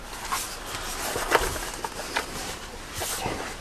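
A few faint clicks and taps from handling an old aluminium laptop, over quiet room tone.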